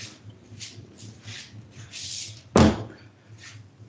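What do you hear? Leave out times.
Handling or room noises: small clicks and rustles over a low steady hum.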